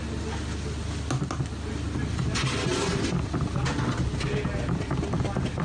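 A spoon clicking and scraping against a deep pizza pan as a thick filling is spooned onto the dough, with a longer scrape about two and a half seconds in. A steady low kitchen hum runs underneath.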